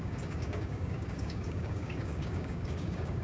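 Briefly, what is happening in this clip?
Steady rain falling, with scattered drips.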